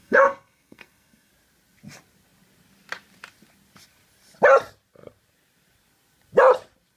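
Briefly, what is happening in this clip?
A beagle barking from under a knitted blanket draped over it, set off by the doorbell.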